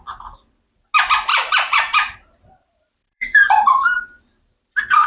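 Alexandrine parakeet squawking in four bursts of quick, harsh repeated notes, the third bending up and down in pitch.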